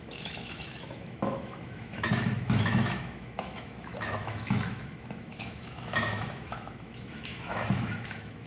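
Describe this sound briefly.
Water being poured into a metal pressure cooker of chicken and masala, splashing, with irregular clinks and knocks of metal vessels.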